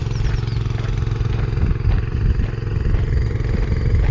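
An engine running steadily at a constant speed, with an even pulsing rumble.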